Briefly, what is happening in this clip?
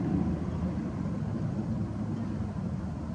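A steady low rumble of outdoor background noise.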